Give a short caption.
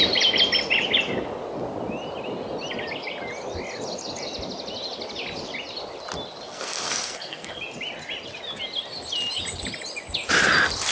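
Outdoor countryside ambience fading in from silence: birds chirping and trilling in quick clusters over a low background hiss.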